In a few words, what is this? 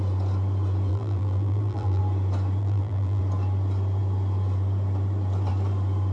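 loader engine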